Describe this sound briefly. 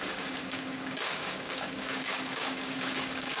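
Plastic packaging crinkling and rustling as it is handled and pulled open.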